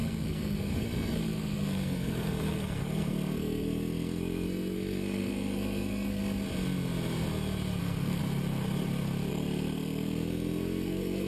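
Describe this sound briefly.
KTM RC200's single-cylinder four-stroke engine under way, with wind and road noise.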